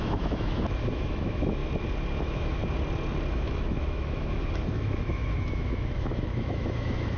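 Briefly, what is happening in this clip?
Wind buffeting the microphone over the engine and road noise of a motorbike on the move, loud and steady.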